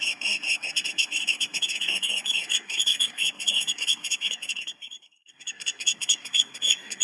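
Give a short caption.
Mandarin ducks calling.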